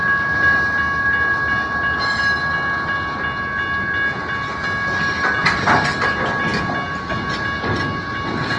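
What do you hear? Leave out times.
Freight train cars rolling past close by, wheels clattering over the rails, with a few sharp metallic clanks.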